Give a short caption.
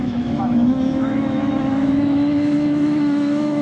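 Autograss race car engines revving hard as several cars lap a dirt oval, the pitch climbing and dropping again and again with gear changes and corners, more than one car heard at once.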